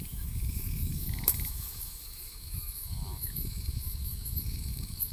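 Wind rumbling on the microphone over a steady, high chirping chorus of insects, with a short croaking call about three seconds in and a single click about a second in.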